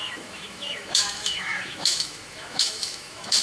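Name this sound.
snaps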